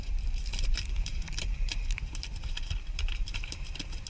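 A fishing boat's engine running steadily with a low rumble, with frequent sharp clicks and knocks over it.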